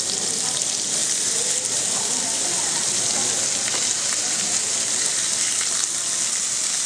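Marbled beef steaks sizzling steadily on a hot ridged grill pan.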